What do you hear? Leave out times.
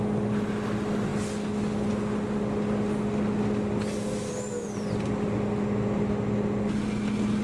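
Fire engine running steadily at pumping speed, a constant low drone over a steady hiss.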